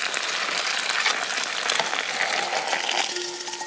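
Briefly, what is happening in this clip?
Backpacking stove burning under a pot of water.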